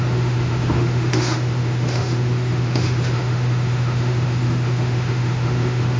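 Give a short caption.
A metal spoon stirring and scraping a mashed-potato spice filling around a kadhai, with a dozen or so scattered sharp clinks of the spoon against the pan over a steady low hum.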